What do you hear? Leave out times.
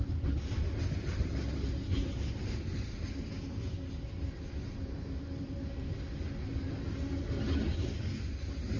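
Freight train of tank cars rolling past: a steady low rumble of wheels on rail with a steady low tone under it and scattered clicks and knocks as the wheels cross rail joints.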